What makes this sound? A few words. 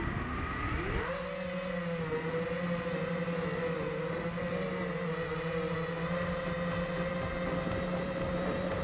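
drone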